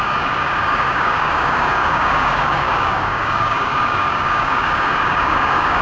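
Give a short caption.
Vehicle engine idling steadily, with a constant high-pitched whine over it.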